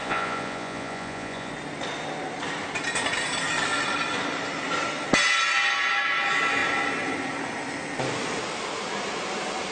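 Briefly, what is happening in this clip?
Steady machinery noise on a welding-machine shop floor.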